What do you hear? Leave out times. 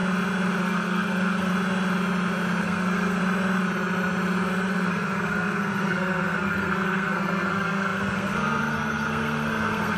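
FPV multirotor drone's electric motors and propellers buzzing steadily, picked up close by a GoPro strapped to the frame. The pitch wavers slightly a few times as the throttle changes.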